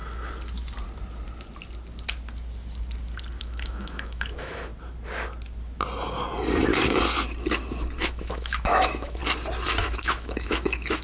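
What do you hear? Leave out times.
Close-miked eating sounds of a person eating spicy beef tripe soup with rice, kimchi and raw onion: chewing and crunching.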